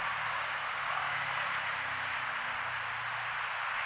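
Steady city street noise: a constant wash of traffic with a faint low engine hum underneath, no single vehicle standing out.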